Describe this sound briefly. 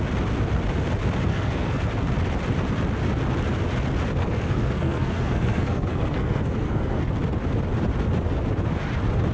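Steady wind rush on the microphone of a moving Kawasaki Ninja 400 motorcycle, with the bike's parallel-twin engine running underneath.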